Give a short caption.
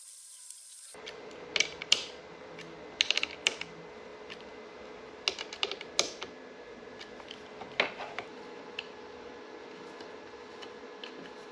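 Irregular clicks and taps of a hand tool driving the screws of a plastic throttle control housing snug on a motorcycle handlebar, over a faint steady hum.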